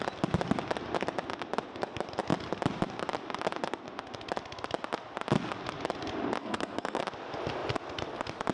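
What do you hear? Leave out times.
Fireworks display: aerial shells and multi-shot launches going off in a dense string of booms, pops and crackle with no break.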